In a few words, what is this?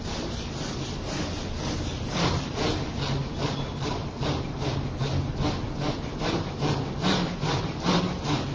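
breathing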